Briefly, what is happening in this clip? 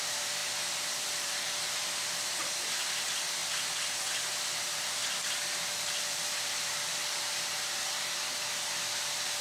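Spray-tan airbrush machine's turbine blower running steadily, pushing air down the hose to the handheld spray gun: a constant rush of air with a steady whine.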